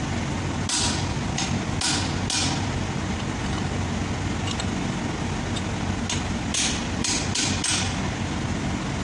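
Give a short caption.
A hammer strikes a steel drift held in locking pliers to drive the old outer bearing cup out of an Isuzu truck's front wheel hub. The sharp metal-on-metal blows come in two runs of about four and five quick strikes.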